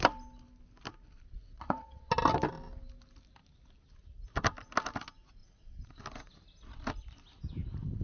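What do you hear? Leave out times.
A knife cutting raw whole chickens on a large aluminium tray: sharp knocks of the blade and meat against the metal, the tray ringing briefly after the hardest strikes.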